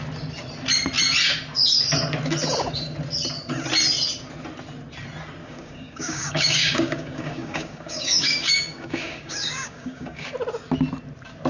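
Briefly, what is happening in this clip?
Alexandrine parakeet chick squeaking in short, irregular, high-pitched bouts while hatching from its cracked egg, over a steady low hum.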